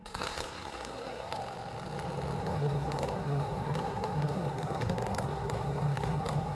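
Dual shield flux-cored arc welding with ESAB 7100 wire on vertical plate, the arc striking about half a second in and then crackling steadily with frequent sharp pops.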